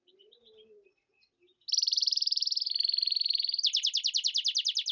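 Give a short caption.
Goldfinch × canary hybrid (mule) singing.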